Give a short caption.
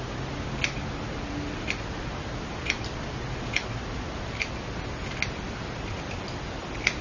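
Small scissors snipping excess lace from a lace front wig along the hairline.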